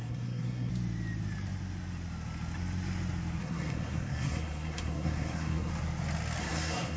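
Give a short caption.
Jeep Cherokee XJ 4x4's engine revving hard as it spins its tyres through mud and up a bank.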